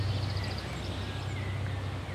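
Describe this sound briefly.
Small birds singing.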